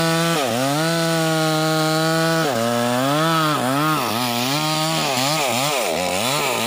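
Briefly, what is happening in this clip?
Two-stroke chainsaw cutting into a tree trunk at full throttle, its engine note steady under load.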